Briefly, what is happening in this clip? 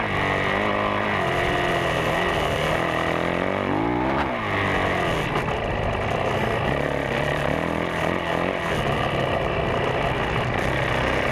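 2011 Yamaha YZ450F's single-cylinder four-stroke engine, heard from a camera on the bike itself, revving up and dropping back over and over as the rider accelerates out of turns, shifts and rolls off around a motocross track.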